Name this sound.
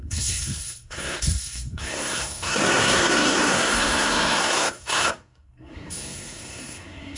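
cordless drill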